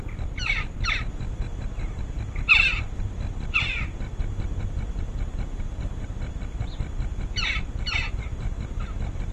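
Crow-family birds giving short, harsh calls, six in all in three pairs: two about half a second in, two around two and a half to three and a half seconds in, and two near the end.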